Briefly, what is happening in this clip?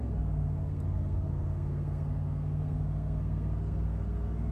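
Supercharged V8 of a Ford SVT F-150 Lightning pickup heard from inside the cab while driving.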